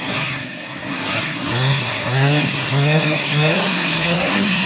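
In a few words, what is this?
scooter engine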